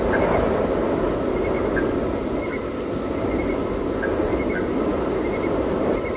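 Steady low background noise, with faint short high chirps recurring every second or two, like night-time outdoor ambience.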